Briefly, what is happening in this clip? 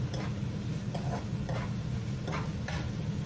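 Kitchen cooking at the stove: a steady low hum.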